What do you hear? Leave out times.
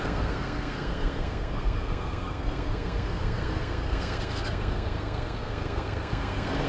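Honda sport motorcycle riding slowly through town traffic, its engine giving a steady low rumble under road and wind noise.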